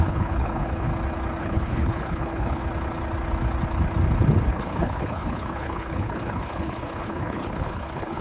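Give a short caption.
A Renault T460 tractor unit's 460 hp Euro 6 diesel engine idling steadily.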